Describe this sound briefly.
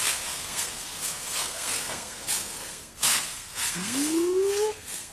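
Rustling hiss with repeated scratchy strokes.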